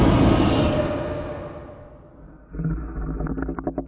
Sound effects > Animals
Deep sea creature / kraken roar created in Audacity. Built from multiple layered sounds (pitch-shifted growls, low rumbles, and processed animal/voice elements) to make a huge underwater monster scream, similar to a kraken or SCP-3000 in the deep ocean. Edited and designed entirely in Audacity using heavy EQ, echo, reverb, distortion, and time-stretching to get a slow, massive, distant feel, as if it’s calling from far below the surface. Extra low-end boosted for a deep, rumbling impact, with subtle watery texture to sell the undersea vibe. Good for horror games, underwater monsters, deep-sea atmospheres, SCP-style creatures, and dark ambient soundscapes. Use responsibly—may induce existential dread!